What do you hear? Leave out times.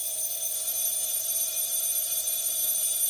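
Electric bell ringing continuously inside a bell jar.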